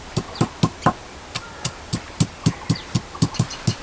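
A stone pestle (nora) knocking down on garlic cloves and ginger on a flat stone grinding slab (sil), crushing them. The sharp knocks come about four a second, with a short pause a little after a second in.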